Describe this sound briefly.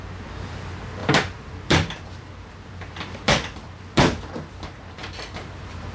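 Hand tools and metal and plastic parts clicking and clanking in scattered, irregular knocks during scooter maintenance work.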